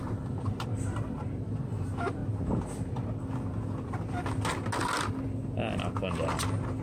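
Hot Wheels blister-card packages being handled on store pegs: scattered light clicks and knocks of card and plastic, with a louder crinkling rustle about four and a half seconds in. A steady low store hum runs underneath, and a faint voice is heard about five and a half seconds in.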